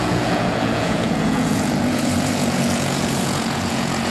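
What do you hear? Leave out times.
Engines of a small pack of mini modified-style race cars running together on an oval track, a buzzing mix of engine notes that rises and falls in pitch as the cars circle.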